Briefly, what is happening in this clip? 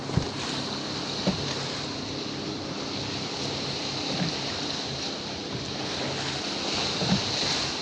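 Wind on the microphone and water lapping against a small fishing boat, over a steady low hum, with about five light knocks spread through.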